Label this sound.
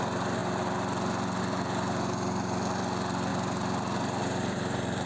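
lawn mower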